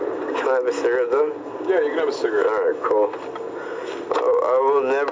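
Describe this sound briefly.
Indistinct, muffled talking heard through a thin, tinny recording, with no words that can be made out.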